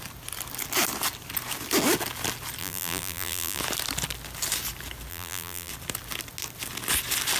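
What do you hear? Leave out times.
Small zippered fabric purse being handled and its zipper worked open: soft irregular rustling with scattered light clicks of the metal zipper pulls.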